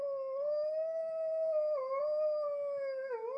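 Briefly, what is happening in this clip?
Alaskan Malamute howling.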